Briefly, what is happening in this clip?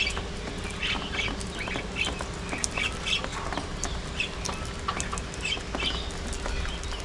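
A budgerigar colony chirping and chattering, with many short, overlapping calls throughout, over a steady low hum.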